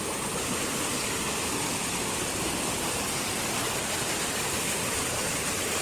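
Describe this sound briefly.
Mountain river rapids rushing over and between boulders.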